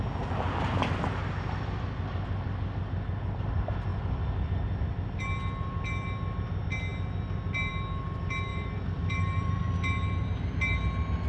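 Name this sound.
diesel locomotive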